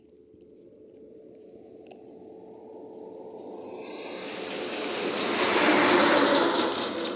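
A heavy truck driving past close by: its noise builds steadily for about seven seconds, peaks, then starts to fade as it goes by.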